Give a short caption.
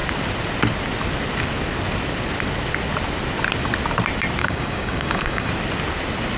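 Light rain, heard as a faint steady hiss.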